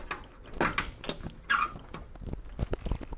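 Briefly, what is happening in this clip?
Scattered clicks and light knocks of a headlight's glass lens and metal rim being handled and fitted into the headlamp shell.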